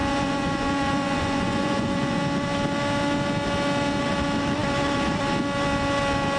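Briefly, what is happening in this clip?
Yamaha YZF-R1's 998 cc inline-four engine running hard at highway speed, with wind rush over the bike.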